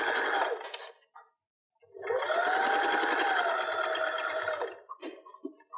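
Electric domestic sewing machine stitching through two layers of cotton fabric in two runs: it runs for about a second and stops, then starts again about two seconds in, its motor whine rising as it speeds up and falling as it slows, for about three seconds. A few light clicks near the end.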